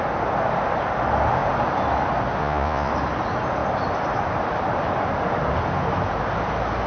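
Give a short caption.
Distant steam-hauled passenger train running along the line.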